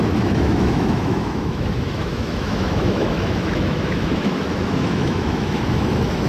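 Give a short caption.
Small sea waves breaking and washing over a pebble shore.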